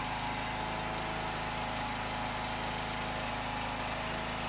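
Riding mower's Briggs & Stratton I/C engine running steadily, just started on a newly fitted aftermarket Walbro-style carburetor that replaces the original Nikki.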